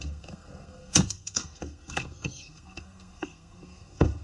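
Sharp snaps of cutters nipping off the ends of nails that stick through a wooden baseboard. There are two loud snaps about three seconds apart, with lighter clicks and taps between them.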